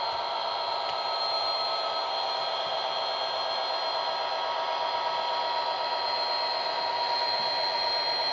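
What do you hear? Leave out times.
The sound decoder of an OO gauge Bachmann Class 66 model plays a recorded Class 66 diesel engine through small onboard speakers as the model runs.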